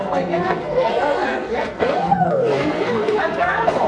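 Many children's voices chattering and calling out at once, overlapping so that no single speaker stands out.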